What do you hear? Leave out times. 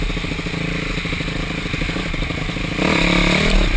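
Dirt bike engine running, heard from an onboard GoPro, its pitch rising and falling with the throttle over rough trail.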